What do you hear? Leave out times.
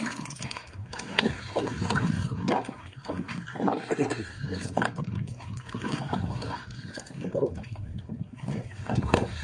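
Sea water lapping and sloshing against the hull of a small boat, in irregular splashes and knocks.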